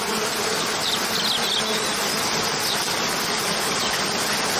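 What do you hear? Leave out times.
Steady rush of a river running over rocks.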